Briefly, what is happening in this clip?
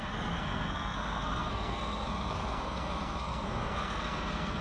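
A John Deere self-propelled forage harvester running steadily while chopping corn: a steady, unbroken drone with a faint high whine over it.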